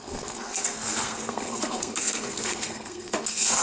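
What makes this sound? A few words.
spatula and pot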